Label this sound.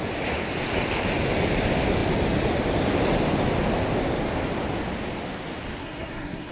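ocean surf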